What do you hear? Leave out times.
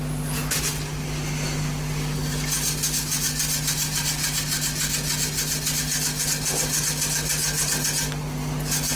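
A grey Scotch-Brite abrasive pad rubbed back and forth along an extruded aluminium edge strip, scouring out handling scuffs to give the metal a more uniform finish.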